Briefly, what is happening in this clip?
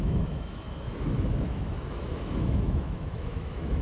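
Wind buffeting the microphone of a camera on a moving bicycle.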